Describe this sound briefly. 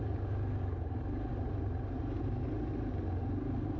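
Yamaha TT-R230 dirt bike's single-cylinder four-stroke engine running under way.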